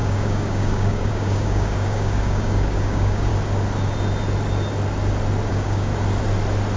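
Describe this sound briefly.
Steady low hum with an even hiss behind it, unchanging and without distinct knocks or clicks.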